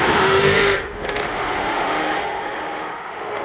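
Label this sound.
car engine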